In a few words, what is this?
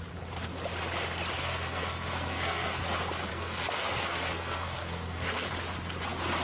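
ocean waves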